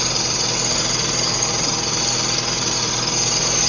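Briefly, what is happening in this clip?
Mini Cooper engine running with a steady high-pitched whine, the noise the owner suspects comes from the alternator or the water pump.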